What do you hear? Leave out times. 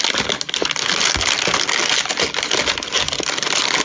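Blind-bag toy packets crinkling and crackling as hands rummage through them, a dense irregular run of small crackles.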